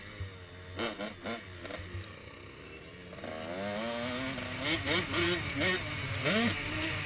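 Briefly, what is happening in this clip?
KTM SX 105 two-stroke dirt bike engine revving up and down as it is ridden hard around a motocross track.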